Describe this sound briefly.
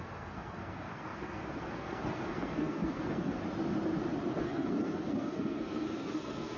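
Electric tram pulling away and running past.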